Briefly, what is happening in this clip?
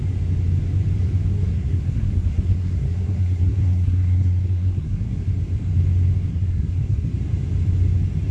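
Steady low cabin drone of a Boeing 777-300ER in flight on its descent, from its GE90 engines and the air rushing past the fuselage, heard from a window seat.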